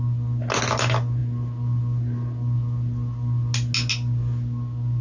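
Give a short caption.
A steady low electrical hum. A few sharp clicks break through it.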